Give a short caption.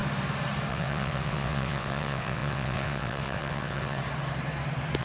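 Steady low engine hum with a constant drone, over general outdoor noise.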